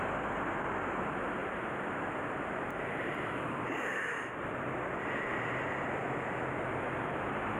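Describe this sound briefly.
Steady rush of water spilling through a concrete weir into a small channel.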